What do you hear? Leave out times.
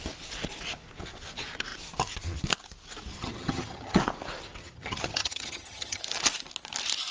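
A cardboard LEGO set box being opened by hand: the flap tearing open and the cardboard rubbing and clicking.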